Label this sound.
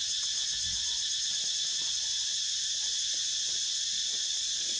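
insects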